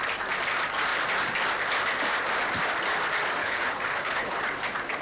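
Large crowd applauding: dense, steady clapping that starts at once and eases a little near the end.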